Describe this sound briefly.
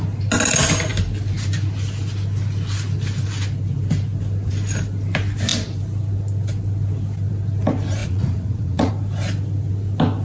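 Chef's knife cutting tofu into cubes on a plastic cutting board.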